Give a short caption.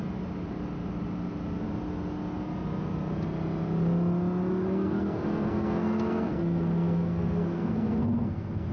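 Audi R8's 5.2-litre V10 engine heard from inside the cabin while driving at moderate revs, which rise and fall several times.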